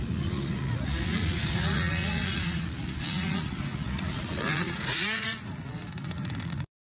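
Small youth dirt bike engines running and revving up and down as they race around the track. The sound cuts off abruptly to silence about six and a half seconds in.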